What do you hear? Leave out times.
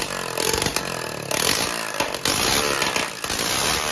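Hero Splendor's single-cylinder four-stroke engine running on the bare frame, revved up and down several times with a clattering beat.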